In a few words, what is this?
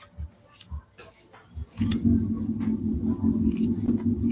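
playing cards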